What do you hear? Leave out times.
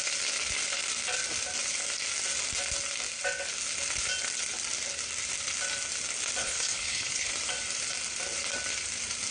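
Minced garlic and sliced onion sizzling in a hot stainless steel pot, with a wooden spoon stirring them now and then.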